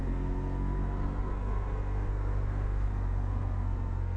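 BMW GS Adventure's boxer-twin engine running at steady, low revs as the motorcycle rolls along, with road and wind noise over it.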